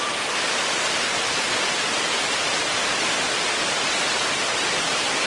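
Waterfall rushing, a steady, even roar of falling water.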